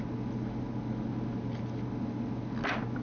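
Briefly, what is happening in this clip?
A glossy magazine page being turned and pressed flat by hand: soft paper rustling.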